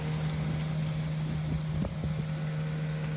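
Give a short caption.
Outboard motor of a small open boat running at a steady cruising speed, a constant low drone, with wind on the microphone.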